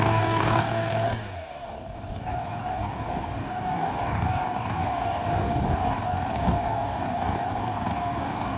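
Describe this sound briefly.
Petrol hedge trimmer's small engine revving up and down again and again as the blades cut through a cypress hedge.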